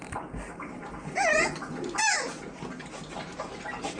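A puppy gives two short, high-pitched yelps during play, about a second and a half and two and a quarter seconds in, the second sliding down in pitch.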